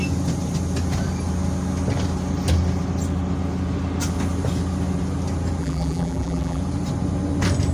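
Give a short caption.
Mercedes-Benz O345 city bus diesel engine idling.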